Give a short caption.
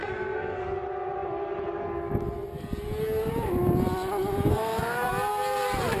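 Racing motorcycles running flat out, their engine notes held high.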